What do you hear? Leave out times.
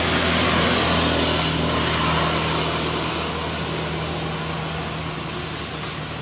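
A motor vehicle passing by.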